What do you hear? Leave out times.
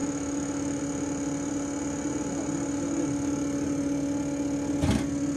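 Diesel injector test bench running with a Bosch piezo injector on test.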